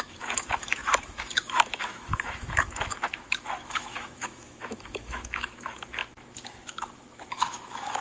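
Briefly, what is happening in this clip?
Close-miked chewing of crunchy sweets: a dense run of crisp crackles and wet mouth clicks.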